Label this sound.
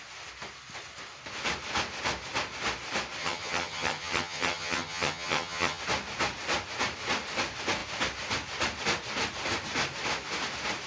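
bath whisk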